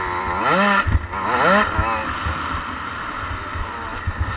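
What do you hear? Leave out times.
Motocross dirt bike engine running hard along a dirt track, its pitch rising in several revving sweeps as it accelerates, with frequent low thumps underneath.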